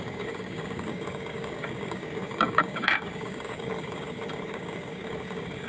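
A steady mechanical hum runs throughout, and a few sharp knocks come close together about two and a half seconds in.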